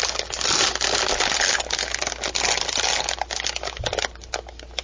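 Plastic snack packets crinkling and rustling as they are handled and a bag of sweets is pulled out, dense irregular crackles that die down about four seconds in.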